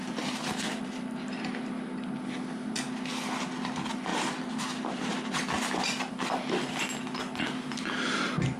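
Rustling and light clicks of a small nylon carry bag being unzipped and opened and a compact camping stove pulled out of it, with a louder knock near the end as it is set down, over a faint steady hum.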